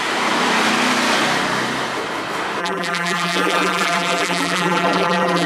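Vehicle running noise: a steady low engine-like hum under a rushing rumble that swells twice.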